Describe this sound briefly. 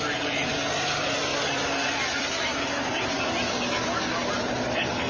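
WISSOTA Mod 4 four-cylinder dirt-track race cars running on the track, a steady engine note that slowly rises and falls, heard from the grandstand with voices mixed in.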